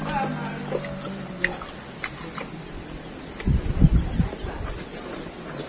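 Insects buzzing steadily at a high pitch, with a short cluster of low, muffled thumps and rumble about three and a half seconds in.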